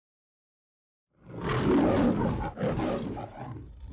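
The MGM logo lion roar: after a moment of silence, a lion roars about one and a half seconds in, then roars again more softly, the sound trailing on past the end.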